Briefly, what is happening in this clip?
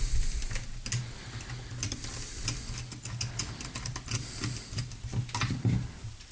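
Red-handled screwdriver driving a screw into the rear of an ISSC MK22 rifle's plastic stock: irregular small clicks and scrapes of metal tool on plastic.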